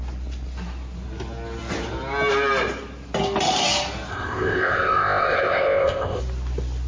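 Calves mooing twice, a short call about two seconds in and a longer one about four and a half seconds in, with a sharp clank between them.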